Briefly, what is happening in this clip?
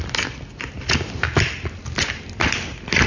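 Soft slime being squeezed and kneaded by hand, giving off irregular sticky clicks, pops and crackles.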